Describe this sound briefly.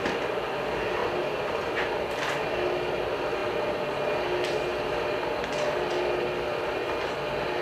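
Motorised projection screen rolling up, its electric motor giving a steady hum with a few light clicks from the mechanism.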